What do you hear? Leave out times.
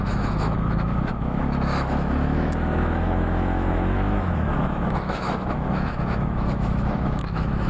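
Motorcycle engine running steadily at low speed.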